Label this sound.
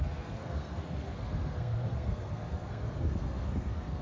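wind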